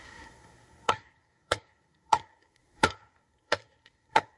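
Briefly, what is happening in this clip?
A TOPS Knives El Chete, a quarter-inch-thick 1095 high-carbon steel chopper, hacking into a log of wood.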